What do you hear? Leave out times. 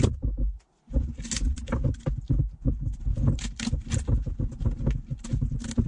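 Peel ply and plastic infusion flow mesh being peeled off a cured carbon-fibre laminate by gloved hands.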